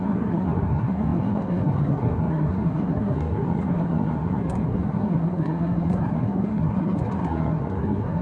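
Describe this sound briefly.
Detroit Diesel Series 60 engine of a 2002 MCI D4000 coach running under way, heard from inside the cabin.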